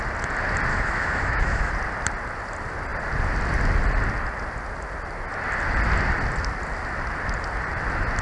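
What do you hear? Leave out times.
Gusty wind buffeting the outdoor nest-cam microphone in a snowstorm.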